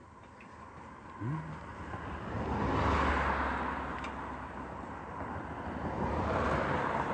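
Two road vehicles passing close by, one after the other: the first peaks about three seconds in with a low rumble under it, the second swells and fades near the end.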